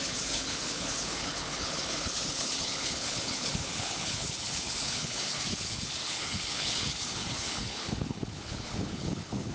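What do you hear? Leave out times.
A train running past on the rails: a steady roar, with the wheels clicking over rail joints.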